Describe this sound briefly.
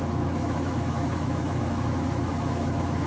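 Steady low background hum.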